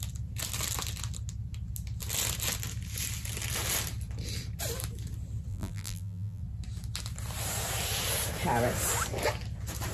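Plastic crinkling and rustling in irregular bursts as a diamond painting canvas in its clear protective film and a bag of drills are handled, busiest near the end.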